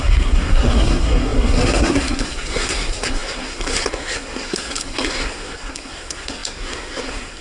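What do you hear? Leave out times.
Niner EMD 9 hardtail mountain bike ridden over a dirt trail: tyres rolling on the dirt and the bike rattling, with sharp clicks over bumps, over a low wind rumble on the microphone.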